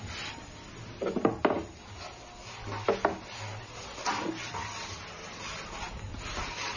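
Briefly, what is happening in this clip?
Long thin wooden rolling pin rolling and knocking on a wooden board as yufka dough is rolled out and wrapped around it: scattered soft knocks and clicks over a steady hiss.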